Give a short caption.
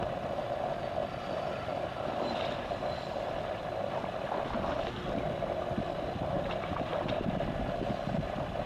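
Steady wind and water noise around an open boat.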